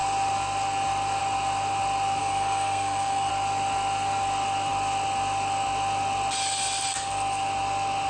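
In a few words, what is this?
tape reader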